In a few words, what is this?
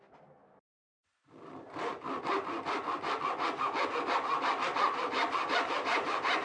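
handsaw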